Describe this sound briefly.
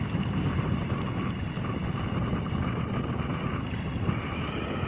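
Motorboat engine running steadily at speed, mixed with wind buffeting the microphone and water rushing past the hull.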